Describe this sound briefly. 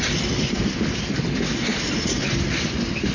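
A container freight train's flat wagons, some empty and some carrying shipping containers, rolling past with a steady rumble and wheels clattering on the rails.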